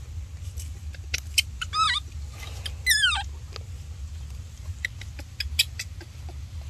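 Baby macaque giving two short, high squeals that slide down in pitch, about one and a half and two and a half seconds in, with a few faint clicks over a steady low rumble.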